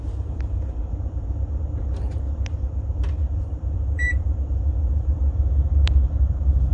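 Microwave oven keypad beeping as its buttons are pressed to set the time: one short high beep about three and a half seconds in, then two more half a second apart near the end, with faint button clicks. A steady low rumble runs underneath.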